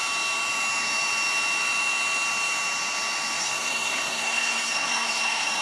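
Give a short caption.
Electric heat gun running steadily, a rush of blown air with a steady high whine, aimed at a block of cold encaustic wax to melt it.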